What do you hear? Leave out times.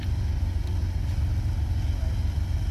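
Steady low rumble.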